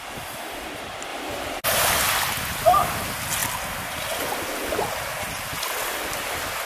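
Small ocean waves breaking and washing up the shore, with wind on the microphone, starting abruptly about two seconds in after a quieter steady hiss.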